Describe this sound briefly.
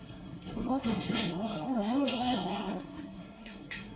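Kitten growling while it eats, in long, low, wavering stretches with short gaps.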